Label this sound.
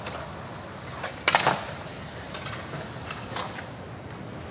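skateboard, surf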